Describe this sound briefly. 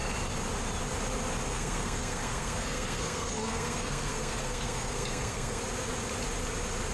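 Package of honeybees buzzing steadily, a continuous hum of many bees.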